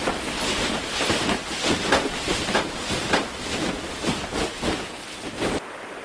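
Footsteps crunching in deep snow, about two to three steps a second, stopping abruptly about five and a half seconds in.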